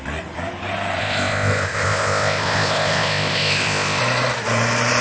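Toyota 4x4's engine working hard under load as it claws out of a muddy pit. The revs climb about two seconds in and hold high, then dip briefly and rise again near the end.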